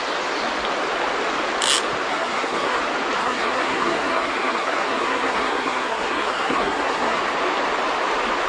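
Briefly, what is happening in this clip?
Stream water running steadily over a shallow stony bed.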